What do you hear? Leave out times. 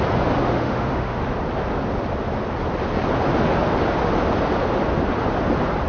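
Ocean surf washing onto a sandy beach.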